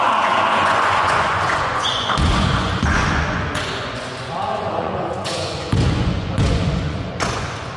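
Men's voices shouting in a large, echoing sports hall. The loudest is a shout right at the start that rings on for a couple of seconds. Then a basketball bounces on the wooden court several times, in pairs about two and about six seconds in.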